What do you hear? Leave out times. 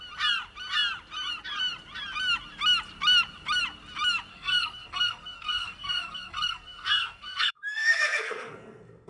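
A run of different animal calls, one after another.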